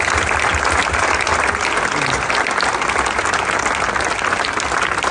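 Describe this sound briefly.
Crowd applauding.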